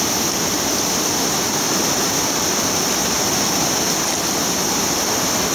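Steady rush of river water flowing over a rocky bed, an even noise with no distinct splashes.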